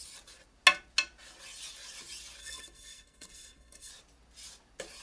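Wooden spatula stirring and scraping olive oil and light brown sugar around a square nonstick pan in repeated strokes. About half a second in come two sharp knocks against the pan, the loudest sounds.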